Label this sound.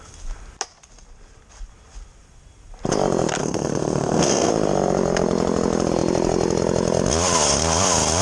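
chainsaw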